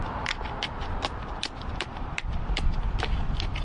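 A shovel digging into dirt and scraping as soil is shovelled back into a fence-post hole, heard as a string of short, sharp, irregular scrapes and knocks. Wind rumbles on the microphone underneath.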